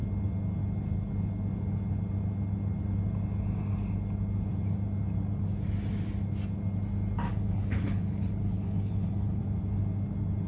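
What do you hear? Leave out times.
A steady low hum.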